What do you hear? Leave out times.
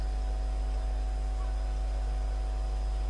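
Steady low hum of a distant standing freight locomotive, with a few faint bird chirps.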